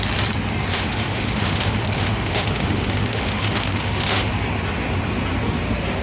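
Plastic wrap on bagged carrots crinkling and crackling as the packs are handled and one is picked up, over a steady low hum; the crinkling stops a little after the middle.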